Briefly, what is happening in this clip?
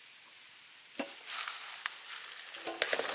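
Water boiling hard in a metal wok around whole eggs, a steady bubbling hiss.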